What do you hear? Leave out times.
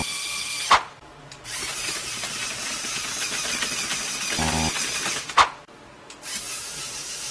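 A small electric Lego Technic motor whines and its plastic gear train whirs as a wheeled Lego vehicle drives up a 20° ramp under load. The whine wavers in pitch. It is broken a few times by sharp clicks and short gaps as one run gives way to the next.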